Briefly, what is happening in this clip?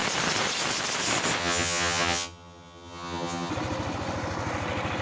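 First-generation Yamaha NMAX scooter engine idling steadily while it warms up to operating temperature to purge air from a freshly overhauled cooling system.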